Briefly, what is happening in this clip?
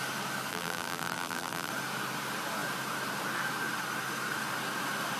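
Fire truck engine running steadily to drive its pump.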